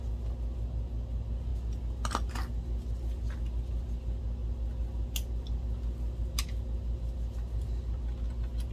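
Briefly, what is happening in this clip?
Scattered small metallic clicks and taps as a screwdriver and tweezers work a small screw out of a projector's metal chassis, over a steady low hum.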